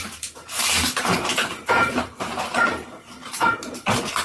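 A large cardboard advent-calendar box being handled and its perforated door pulled open: irregular rustling, scraping and tearing of card, with a few short squeaks.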